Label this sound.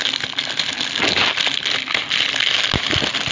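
plastic wrap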